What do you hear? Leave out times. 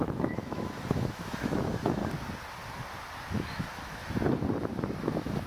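Wind buffeting the camera microphone in gusts, a heavy low rumble, with scattered distant voices.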